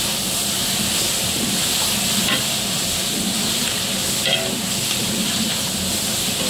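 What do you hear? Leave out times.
Tomato-onion masala frying and sizzling in a large aluminium pot while a long steel ladle stirs it.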